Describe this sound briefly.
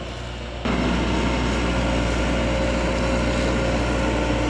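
Komatsu PC200LC hydraulic excavator's diesel engine running steadily under load as it digs.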